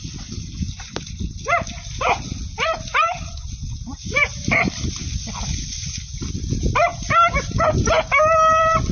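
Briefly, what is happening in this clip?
Dogs barking repeatedly in short pitched barks.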